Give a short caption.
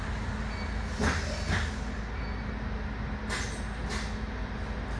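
Scania K310UD double-decker bus heard from inside as it drives.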